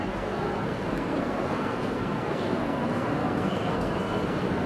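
Steady background hubbub of a large indoor railway station concourse, an even noise without any clear single event.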